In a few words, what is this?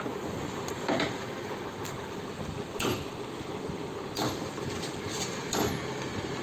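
knocking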